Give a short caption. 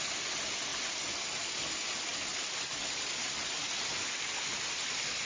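Small waterfall pouring over rocks into a pool, heard up close as a steady, loud rush of splashing water.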